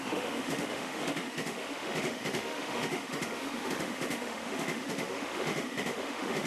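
Nankai Main Line electric train passing over a level crossing, wheels clacking over the rail joints in a steady rhythm, with the crossing's warning bell ringing under the train noise.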